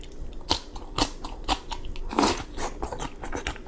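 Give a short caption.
Close-miked eating: chewing and biting on spoonfuls of Korean beef rice soup and kimchi, with rapid wet mouth clicks and several louder crunching bites.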